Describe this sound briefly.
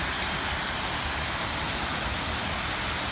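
Many fountain jets spraying and splashing down into a pool: a steady, even rush of falling water.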